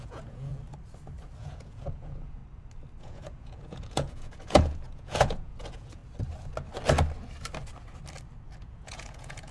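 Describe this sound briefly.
A sealed cardboard trading-card box being handled and opened: wrapper crinkling and tearing and cardboard rubbing, with scattered sharp knocks as the box is set on the table.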